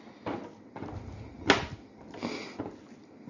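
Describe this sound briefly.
Seasoned minced chicken being mixed by hand in a glass bowl. The hand handling is soft, with three short sharp sounds spread through it.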